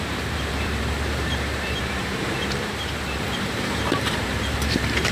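A small steel cup clicks once, sharply, against a wooden cutting board about three and a half seconds in as it is pressed through a raw potato slice, with a few faint ticks after it over a steady low background hum.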